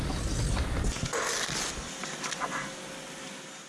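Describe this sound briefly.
Handling noise.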